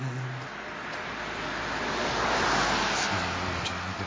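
A car driving past: its engine and tyre noise swells to a peak between two and a half and three seconds in, then fades.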